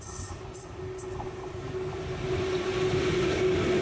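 Škoda class 183 electric locomotive running light, approaching and passing close by: a steady hum that grows louder, with wheel-on-rail rumble building to its loudest as the locomotive draws level near the end. A few short high-pitched bursts sound in the first second.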